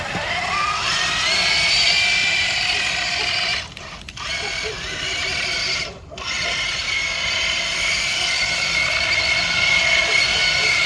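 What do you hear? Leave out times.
Electric motor and gear whine of a 1/10-scale Traxxas TRX-4 Defender RC crawler, rising and falling in pitch with the throttle as it drives through slush and water, dropping out briefly a few times when the throttle is released.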